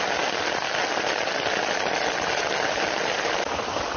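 Steady rushing noise of heavy rain, heard from a vehicle moving along a wet road.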